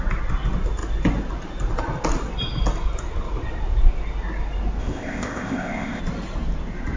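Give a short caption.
Computer keyboard typing: irregular key clicks as a line of text is typed, over a steady low hum.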